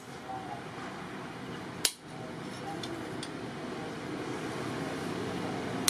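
Blacksmith's hammer striking a steel anvil three times, sharp ringing clinks spaced a couple of seconds apart, over a steady rushing noise that grows slightly louder.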